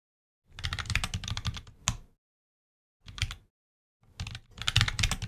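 Typing on a computer keyboard: three bursts of quick keystrokes with short silent pauses between them.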